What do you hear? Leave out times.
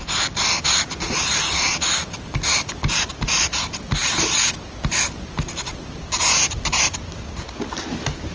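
Marker tip drawing a graffiti tag on sketchbook paper.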